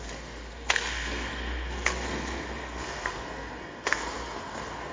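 Badminton rackets striking a shuttlecock back and forth in a doubles rally: five sharp cracks one to two seconds apart, the loudest about a second in, over steady room noise.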